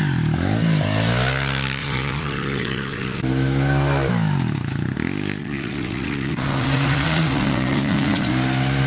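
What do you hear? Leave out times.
Pit bike's small engine revving hard and easing off over and over as it is ridden round a dirt track.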